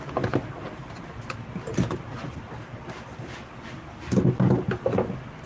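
Small hand tools and fan-switch parts handled on a workbench: scattered light clicks and knocks, with a quick cluster of louder knocks about four seconds in.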